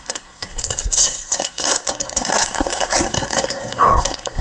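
Foil hockey card pack wrapper crinkling and tearing as it is ripped open, in many short irregular crackles. A dull thump near the end.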